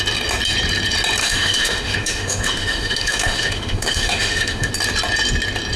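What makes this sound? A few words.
ice stirring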